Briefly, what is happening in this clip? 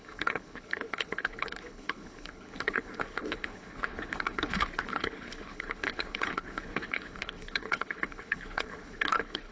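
Hailstones striking around the nest: an irregular, rapid patter of sharp ticks and clicks, coming in uneven clusters.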